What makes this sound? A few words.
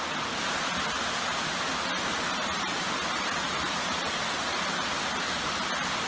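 waterfall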